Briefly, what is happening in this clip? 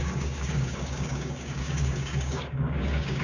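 Water running steadily from a tap: an even hiss whose brightness shifts now and then as the flow changes, over a low steady hum.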